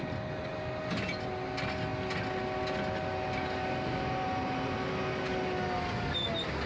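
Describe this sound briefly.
A vehicle engine running under way, steady for most of the time.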